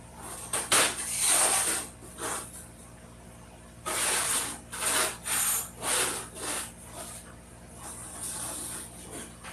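Electric arc welding in short bursts: a series of tack welds, each about half a second to a second long with pauses between, fixing steel hinges onto a propane tank.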